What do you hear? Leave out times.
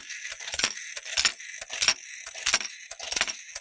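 A battery-powered toy domino-laying train: a few scattered plastic clicks as it is handled.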